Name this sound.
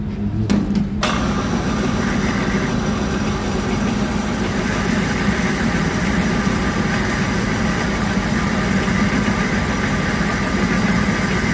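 lathe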